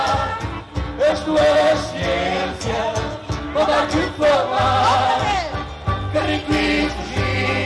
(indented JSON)
{
  "title": "4.Albergaria dos Doze, Leiria, Portugal. Folk band family(by A.Mainenti)",
  "latitude": "39.91",
  "longitude": "-8.63",
  "altitude": "77",
  "timezone": "Europe/Berlin"
}